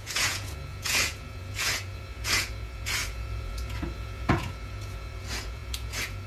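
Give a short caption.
Pepper mill grinding black pepper.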